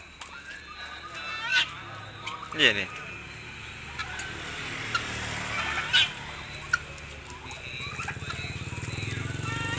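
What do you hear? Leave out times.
Helmeted guineafowl and a domestic turkey calling in their pen.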